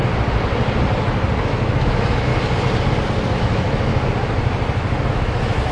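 Steady road traffic passing close by at a city junction: lorries, cars and a motorcycle going past in a continuous rush of engine and tyre noise.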